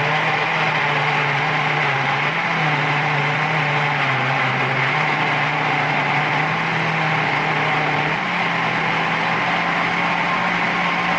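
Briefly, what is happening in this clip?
Countertop blender running steadily, pureeing fresh tomatoes, habanero peppers and onion.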